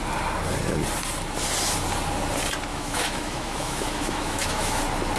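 Rummaging through junk in a dumpster: scattered clicks, knocks and rustling as objects are moved, over a steady low hum.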